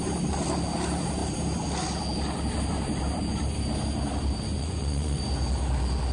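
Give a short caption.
Unsilenced engines of 1940s–50s motor torpedo boats running at high speed: a loud, steady low drone mixed with wind and rushing water and spray along the hull.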